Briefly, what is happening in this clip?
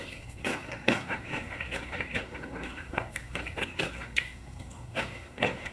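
Close-miked eating sounds: quiet wet chewing, lip smacks and small mouth clicks from someone eating stewed oxtail and rice, coming irregularly.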